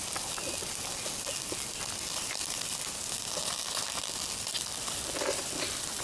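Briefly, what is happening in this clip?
Beef sizzling on a charcoal grill: a steady hiss with many small pops and crackles.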